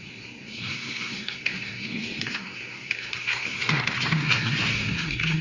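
Thin plastic bags crinkling and rustling as hands knead air-dry clay inside them, a fine crackle that gets busier from about half a second in.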